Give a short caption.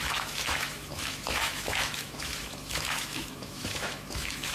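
Gloved hand tossing sliced squid with green onion and garlic in a stainless steel bowl.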